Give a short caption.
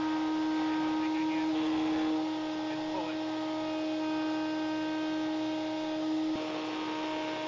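Router in a Festool CMS router table running at full speed.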